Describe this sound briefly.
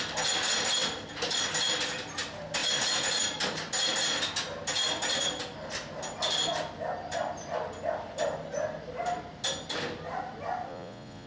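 Dogs barking in a shelter kennel block.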